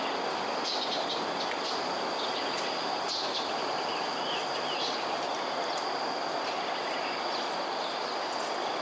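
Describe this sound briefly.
Steady high-pitched drone of insects.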